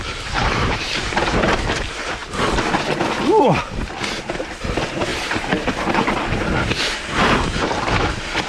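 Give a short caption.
Mountain bike descending a rough dirt and stone trail: tyres rolling and scrabbling over the ground, with constant knocks and rattles from the frame, chain and suspension over bumps. Wind buffets the camera microphone throughout.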